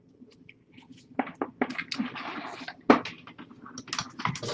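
A string of sharp clicks and knocks, with a brief rustle a little before halfway and a louder cluster of knocks near the end, as objects are handled close to the microphone.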